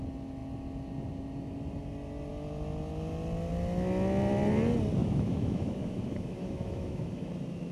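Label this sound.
motorcycle engine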